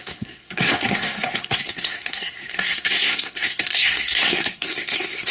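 A foil Panini sticker packet crinkling and crackling in the hands as it is handled and opened, in irregular bursts that start about half a second in and stop shortly before the end.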